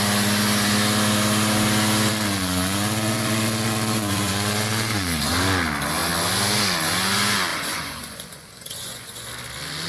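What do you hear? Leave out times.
Paramotor trike's Simonini Gold 200 cc two-stroke engine driving a 125 cm propeller, loud at high power with its pitch wavering through the wing inflation.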